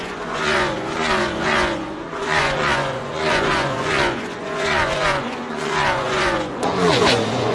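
Race car engine sounds laid over the stop-motion: stock cars passing one after another, each pass a falling sweep in pitch about every three-quarters of a second. The passes come thicker and louder about six and a half seconds in.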